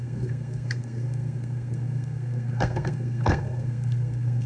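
Light clicks and knocks of a screwdriver and small screws against black plastic TurtleBot3 waffle plates during hand assembly, with two sharper clicks about two-thirds of the way through, over a steady low hum.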